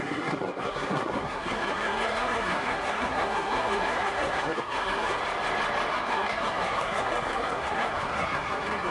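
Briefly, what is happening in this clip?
2001 International 4700 truck's engine idling steadily.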